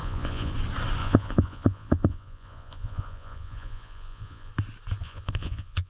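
Skis sliding on groomed snow, heard through a helmet- or body-mounted action camera, with low wind rumble on the microphone. The hiss of the skis fades about halfway through as the skier slows. Sharp clicks and knocks come at irregular intervals throughout.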